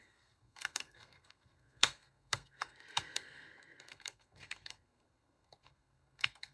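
Wooden coloured pencils clicking and clacking against a plastic pencil tray and each other as they are handled and pushed back into their slots: a scattered run of sharp clicks, the loudest just after one and a half seconds in.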